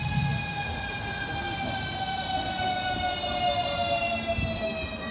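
Lastochka (Siemens Desiro RUS) electric train arriving at the platform, its traction motors giving a steady whine that slowly falls in pitch as the train slows, over a low rumble of the wheels. The whine stops near the end, giving way to a brief hiss.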